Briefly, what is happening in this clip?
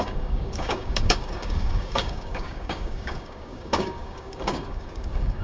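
Work train rolling slowly over jointed track: a low rumble with irregular sharp clicks and clanks from the wheels passing rail joints.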